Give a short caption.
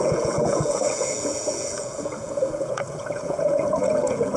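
Scuba regulator exhalation bubbles gurgling and burbling underwater.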